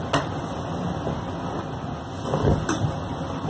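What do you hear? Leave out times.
A few small, sharp clicks and taps as tools and small parts are handled and set down on a wooden work board, over a steady low hiss.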